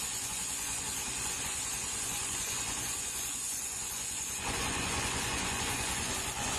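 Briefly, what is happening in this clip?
Stationary diesel engine running steadily, driving a large band saw as it cuts palm-tree wood.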